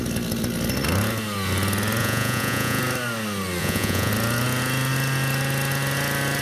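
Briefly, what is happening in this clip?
Shindaiwa 231 two-stroke brush cutter engine test-run after starting.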